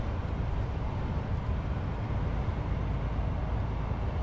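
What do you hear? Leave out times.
DAF truck's diesel engine and tyres heard from inside the cab while driving: a steady low drone.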